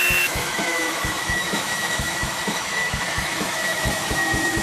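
Power sanders working cedar with a steady whine: an edge belt sander for about the first half second, then a Ridgid random orbit sander, whose whine sits a little lower, with a regular low thumping underneath.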